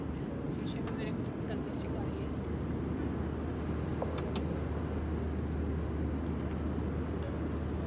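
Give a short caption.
Airbus A320 cabin noise.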